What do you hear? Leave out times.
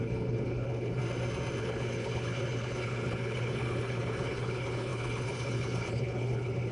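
Davis & Wells bandsaw running with a steady motor hum and hiss as a wenge block is fed into the blade for a plane body.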